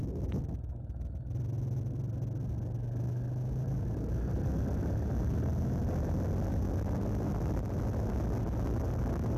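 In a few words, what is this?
vehicle engine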